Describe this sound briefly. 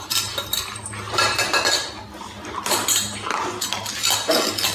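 Several dogs eating dry kibble from food bowls on a hard floor: irregular clinks, knocks and rattles of the bowls being nosed and pushed about.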